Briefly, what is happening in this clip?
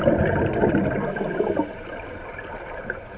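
Underwater sound picked up through a camera housing.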